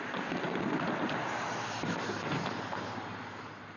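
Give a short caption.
Fireworks display: aerial shells bursting in quick succession, with sharp bangs and dense crackling.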